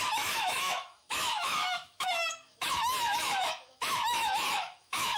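Three-month-old German shepherd puppy barking: six loud, drawn-out barks about a second apart, one of them about halfway through rising into a higher, whining note.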